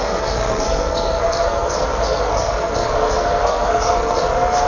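Distant engine's high, steady whine, rising slightly in pitch, from a racing car out on the straight. Short high chirps from a small creature repeat two to three times a second over it.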